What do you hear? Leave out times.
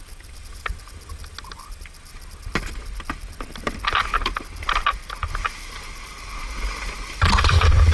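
Plastic sled sliding over packed snow.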